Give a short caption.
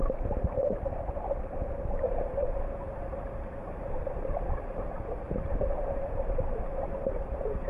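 Underwater ambience picked up by a submerged camera: a low rumble with a steady hum and scattered clicks and crackles.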